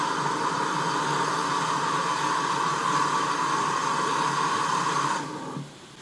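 Steam hissing steadily from GWR 14xx tank engine 1450, its safety valves blowing off, with a steady whistling tone in the hiss; it stops suddenly near the end.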